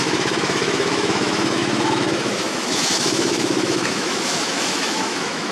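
A motor engine running steadily in the background with a fast, even pulse, and a brief burst of hiss about two and a half seconds in.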